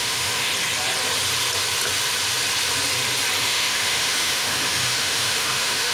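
Beef strips frying in hot oil in a pot, sizzling steadily, with one sharp pop about one and a half seconds in.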